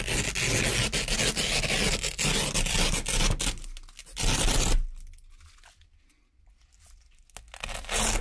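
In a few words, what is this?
velcro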